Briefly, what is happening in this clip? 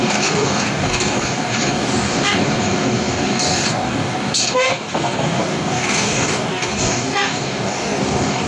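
Pile-drilling rig and site machinery running steadily.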